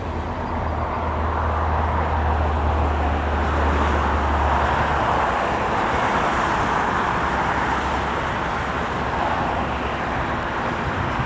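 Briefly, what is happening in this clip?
Steady roar of jet engines from aircraft climbing out after takeoff.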